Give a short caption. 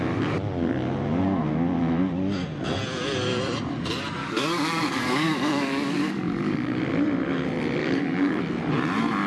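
Several motocross bikes' engines revving hard, their pitch rising and falling again and again as the riders work the throttle and shift gears.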